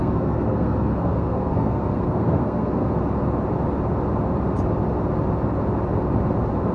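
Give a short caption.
RV campervan driving at highway speed: steady engine and tyre road noise with a constant thin hum.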